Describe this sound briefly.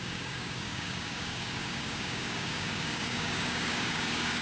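Fire service van driving past.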